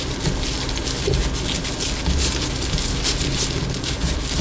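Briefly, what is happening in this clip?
Small handling sounds: scattered clicks, taps and brief scraping and rubbing, over a faint steady hum, across several short cuts.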